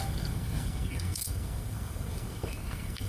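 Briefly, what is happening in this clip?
A person chewing a mouthful of rice and snail curry eaten by hand, with scattered soft clicks and smacks from the mouth.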